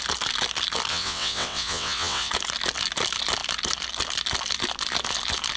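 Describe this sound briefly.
Stainless steel cocktail shaker tin closed over a mixing glass, shaken hard with ice and the rum punch inside.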